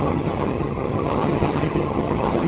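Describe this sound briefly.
Taiwan Railway EMU3000 electric multiple unit (set EMU3001) running past along the platform at speed: a loud, steady rumble of its wheels on the rails.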